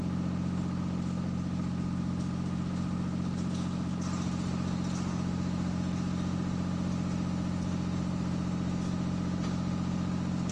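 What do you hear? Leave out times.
A construction machine's engine idling steadily, an even low hum, with a few faint metallic clicks now and then.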